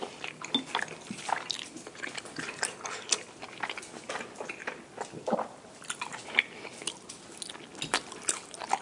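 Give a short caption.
Close-miked eating: steady chewing with many irregular short crunches and bites of food.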